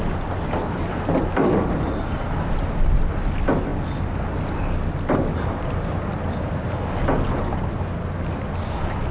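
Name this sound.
metal clanging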